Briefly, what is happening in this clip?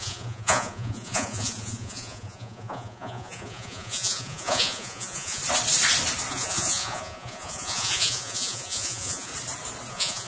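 Handheld shower head spraying water onto a glass shower enclosure to rinse it, the hiss of the spray swelling and fading as it is swept over the glass.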